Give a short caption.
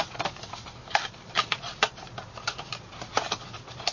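Hands opening a cardboard trading-card blaster box: an irregular run of crinkling, tearing and cardboard rustling, with many sharp clicks and crackles.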